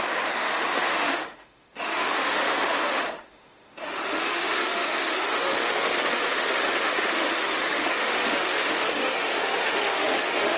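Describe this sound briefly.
Powered pole hedge trimmer running with a steady buzz as its blade cuts through poison ivy vines on a tree trunk.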